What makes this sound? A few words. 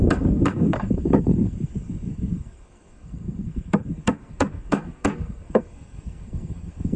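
wooden mallet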